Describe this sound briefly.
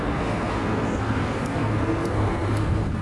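City street traffic running steadily: engines and tyres.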